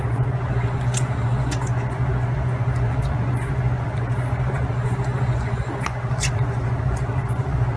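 Newborn puppies suckling at their mother's teats, with scattered small wet smacking clicks, over a steady low hum.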